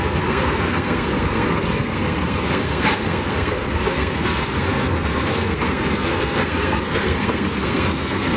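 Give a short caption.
Freight train of tank wagons rolling past: a steady running noise of steel wheels on rail with scattered clicks.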